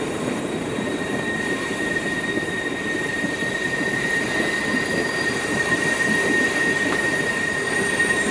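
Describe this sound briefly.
Train rolling on the rails with a steady high-pitched wheel squeal over the noise of the cars.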